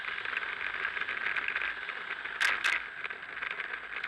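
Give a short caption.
Bicycle rolling along a paved path, heard through a bike-mounted action camera: a steady hiss of tyre and road noise with frequent sharp rattles and knocks from bumps.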